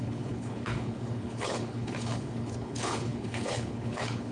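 A table knife spreading cream cheese thinly over a cling-film-wrapped styrofoam cone: about five short, faint scraping swipes, irregularly spaced, over a low steady hum.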